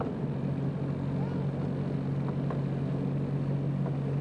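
Miniature railway train moving along the track, with the locomotive's engine giving a steady, even drone. A few faint clicks come through over it.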